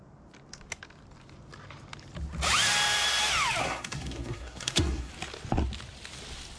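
Husqvarna T540i battery top-handle chainsaw run for about a second as it cuts through a birch limb, its motor whine rising at once, holding, then winding down as the trigger is released. Two heavy thumps follow about two seconds later.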